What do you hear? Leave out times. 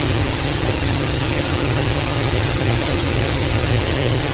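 Single-engine light aircraft's engine and propeller droning steadily in level flight, heard from inside the cabin: a loud, unchanging low hum with a steady higher tone and rushing air noise over it.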